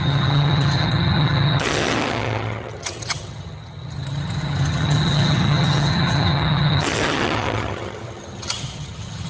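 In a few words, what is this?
shotgun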